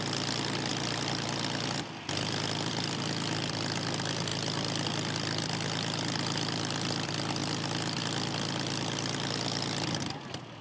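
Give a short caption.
Supermarine Spitfire Mk IX's Rolls-Royce Merlin V12 engine running steadily at idle.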